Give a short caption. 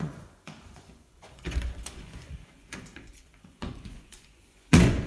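Interior panel door with a lever handle being opened: the latch clicks and a few light knocks follow.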